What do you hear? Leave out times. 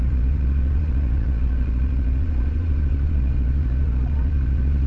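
Boat taxi's engine running at a steady speed: a constant low drone with a faint steady whine above it.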